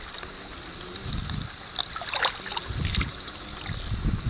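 Gusts of wind buffeting the microphone in low puffs that grow stronger toward the end, over a faint hiss of shallow sea water.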